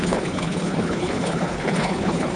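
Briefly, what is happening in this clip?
Car driving along a gravel road: a steady engine hum under the continuous crunch and patter of tyres on loose stones.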